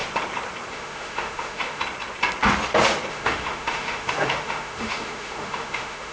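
A cricket ball knocking on a hard floor: two sharp knocks close together about two and a half seconds in, with a few faint taps and low room noise around them.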